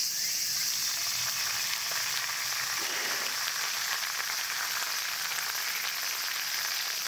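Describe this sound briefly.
Hamburg steak patties and broccoli sizzling steadily in a black iron frying pan, with a few light clicks.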